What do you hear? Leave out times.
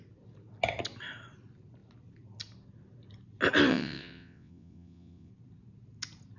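Close-up eating sounds of a person chewing rotisserie chicken and potatoes in sauce: wet chewing and mouth clicks over a steady low hum.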